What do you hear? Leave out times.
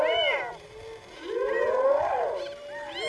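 Spotted hyenas calling excitedly as they mob lions at a kill: many overlapping high calls that rise and fall and waver in pitch, one after another with only short gaps.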